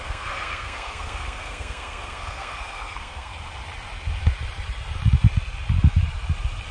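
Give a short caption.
Garden hose spray nozzle hissing steadily as its jet washes mud off rocks and quartz crystals on a wire-mesh sifting screen.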